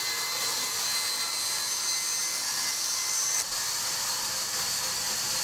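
Band saw running and ripping a wooden plank: a steady, loud hissing whine, with a brief dip a little over halfway through.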